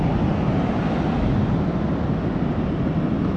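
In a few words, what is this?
ocean waves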